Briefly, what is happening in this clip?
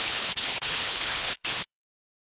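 Television static hiss.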